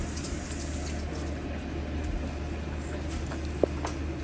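Steady kitchen background noise, a low hum under an even hiss, with a single short click near the end.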